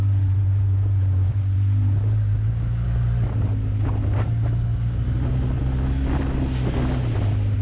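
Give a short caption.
ATV engine running steadily at low trail speed, its pitch easing down and up a little as the throttle changes. Scattered short clatters and splashes come from the tires working through mud and over rocks, with some wind on the microphone.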